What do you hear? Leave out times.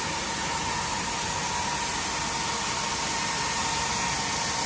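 Hot-water extraction carpet cleaning wand spraying and vacuuming as it is drawn across wet carpet: a steady rushing hiss with a faint whine.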